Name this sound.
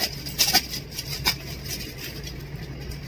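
plastic wrapping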